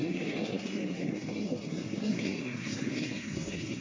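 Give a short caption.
Air New Zealand ATR 72-600's twin turboprop engines and propellers running loudly and steadily.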